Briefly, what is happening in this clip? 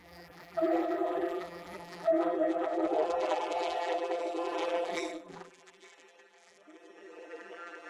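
Amtrak F40PH diesel locomotive's air horn sounding as the train approaches and runs through the station.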